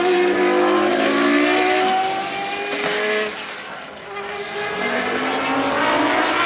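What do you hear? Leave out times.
Several open-wheel single-seater racing cars lapping at speed, high-revving engines overlapping, each climbing and dropping in pitch through gear changes and as it passes.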